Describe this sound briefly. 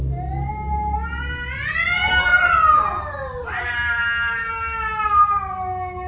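Domestic cat howling.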